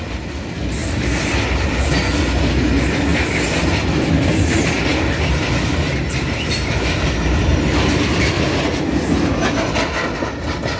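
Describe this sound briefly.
Freight train of grain wagons rolling past close by, its wheels clattering over the rail joints.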